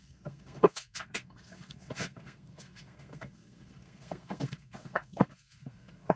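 Hard plastic jump-starter case being handled as its front cover is fitted back on, with the thick rubber-sheathed clamp cables pushed through it: irregular clicks, knocks and rubbing of plastic.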